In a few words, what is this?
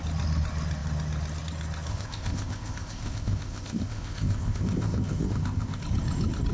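combine harvester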